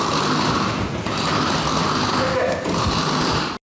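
Raspy, breathy hissing drawn out in a few long pulls that swell and dip. It cuts off suddenly near the end.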